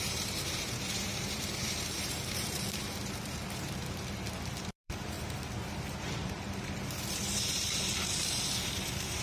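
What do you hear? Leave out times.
Ponganalu batter balls sizzling in hot oil in a paniyaram pan as they are turned over.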